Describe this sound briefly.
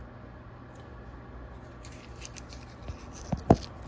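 Camera handling noise over a low steady hum.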